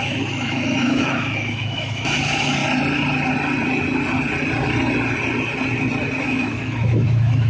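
Motorcycle engine of a tricycle running while riding along a road, with road and wind noise; it grows louder near the end.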